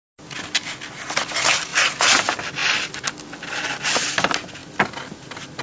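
Close handling noise: rustling and crinkling against the microphone with scattered sharp clicks. It starts suddenly under half a second in, and the sharpest click comes a little before the end.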